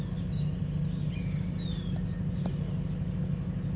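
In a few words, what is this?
bird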